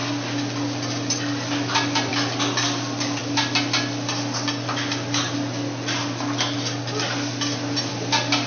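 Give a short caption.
Hibachi chef's metal spatulas clacking and scraping on the steel teppanyaki griddle: many quick, irregular strikes over a steady low hum.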